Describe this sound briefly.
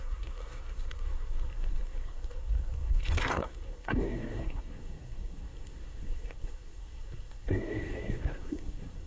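Water sloshing and gurgling around a camera at and just under the sea surface, with a steady low rumble.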